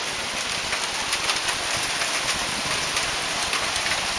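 Heavy hail pelting down: a dense, steady hiss of impacts with many sharp ticks from hailstones striking.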